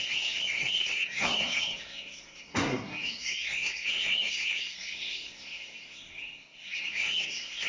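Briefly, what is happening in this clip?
Budgerigars chattering and warbling in dense, unbroken chirps.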